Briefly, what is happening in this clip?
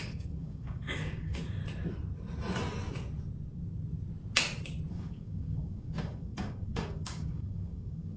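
Finger snaps.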